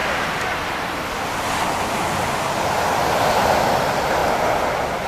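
Sea surf breaking and washing up a sandy beach: a steady rushing that swells about halfway through, then eases off.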